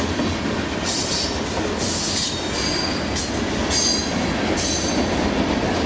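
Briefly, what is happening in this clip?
Freight cars of a CSX manifest train rolling past: flatcars, gondolas and tank cars, with a steady rumble of steel wheels on rail.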